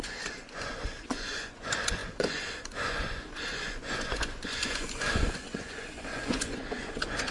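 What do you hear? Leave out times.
Mountain bike rolling fast down a dirt singletrack: the tyres rumble over dirt and roots while the bike clatters and knocks irregularly over bumps.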